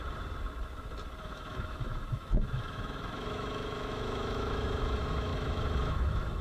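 Motorcycle engine running under way, heard from the bike with road and wind noise, with a single thump about two seconds in. In the second half the engine note comes through more clearly and grows louder.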